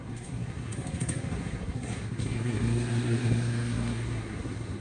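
Motor vehicle engine passing by, a low hum that builds to its loudest about three seconds in and then fades away.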